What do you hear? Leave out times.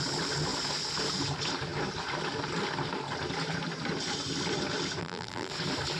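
Air and washer fluid rushing out of a pressurised tractor tire through a manifold's opened release valve and back down the return hose.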